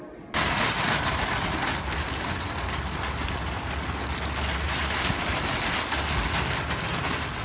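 Metal wire shopping cart loaded with boxes being pushed over concrete, its wheels and basket rattling in a steady, loud clatter with a low rumble. The noise starts abruptly about half a second in.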